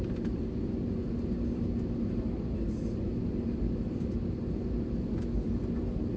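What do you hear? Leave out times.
Cabin noise of an Airbus A320-family airliner taxiing: a steady low rumble of the engines at idle.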